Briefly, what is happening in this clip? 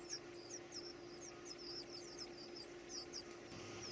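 Northern cardinal nestlings begging at the nest.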